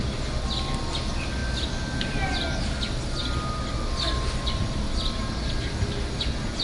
In the square, in front of the temple, Hot weather, Traffic Sound, Birdsong sound, Small village, Garbage Truck
Suao Township, Yilan County, Taiwan, 28 July 2014